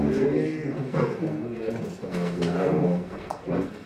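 Men talking in a meeting room; the speech is loud but not clearly worded.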